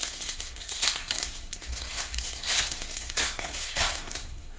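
Foil wrapper of a hockey card pack crinkling as it is torn open and pulled apart by hand: a dense run of irregular crackles.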